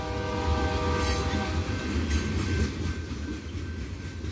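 Loaded freight cars rolling past with a steady low rumble and a couple of sharp wheel clanks. The lead locomotive's horn sounds from down the line for the first couple of seconds, then stops.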